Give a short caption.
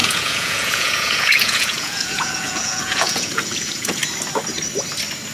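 Scattered knocks, clicks and light splashes as a bamboo fish trap is handled in the water, over a steady background noise.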